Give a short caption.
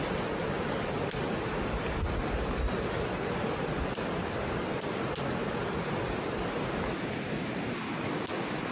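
Dry twigs snapping and being cut with a blade.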